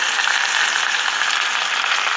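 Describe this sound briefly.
Masala-coated fish pieces sizzling as they fry in oil on a large flat iron griddle.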